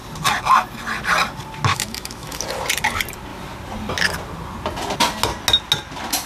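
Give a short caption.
Kitchen knife slicing a tomato on a wooden cutting board, with irregular sharp knocks of the blade meeting the board.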